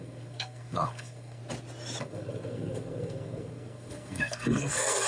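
A cat chewing food from a stainless steel bowl, with a few small sharp clicks over a steady low hum. A louder rustling noise comes near the end.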